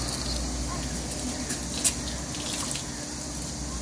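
Water from a garden hose running and splashing on wet floor tiles as a broom is pushed over them, with a few sharp clicks and knocks, the sharpest about two seconds in.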